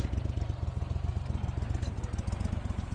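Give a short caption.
Boat motor running steadily, a continuous low engine drone.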